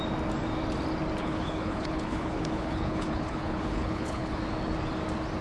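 Steady background noise with a constant low hum and a few faint clicks, cutting off suddenly near the end.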